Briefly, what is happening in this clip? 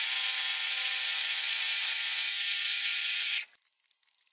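Milling machine with an end mill cutting the teeth (gashes) across a threaded metal gear hob blank. It makes a steady cutting whine over a hiss.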